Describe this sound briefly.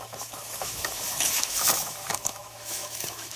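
Irregular rustling and crackling with a run of sharp clicks.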